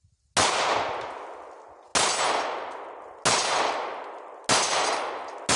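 Five handgun shots fired at a slow, fairly even pace, roughly a second to a second and a half apart. Each is a sharp crack that trails off in a long fading tail.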